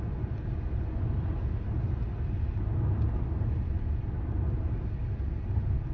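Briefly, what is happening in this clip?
Car road noise heard from inside the cabin.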